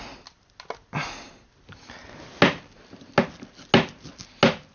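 Two short scraping rustles, then four sharp knocks a little under a second apart, from working sticky goo out of a paper shredder by hand.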